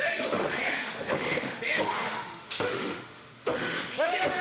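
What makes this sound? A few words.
wrestling slam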